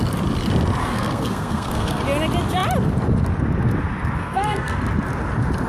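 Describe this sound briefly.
A child's small bike with training wheels rolling along a concrete sidewalk, heard as a steady rumbling noise.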